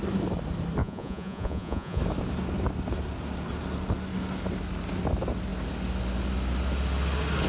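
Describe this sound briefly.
Motorcycle engine running steadily while riding through traffic.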